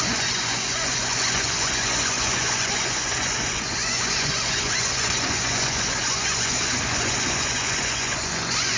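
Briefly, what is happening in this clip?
Fiber laser engraver deep-marking stainless steel: a steady high-pitched hiss of the beam ablating the metal, over a steady low hum.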